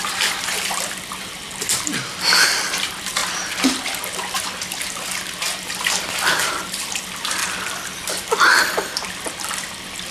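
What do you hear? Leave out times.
Swimming-pool water splashing and lapping as a person swims, with scattered small splashes.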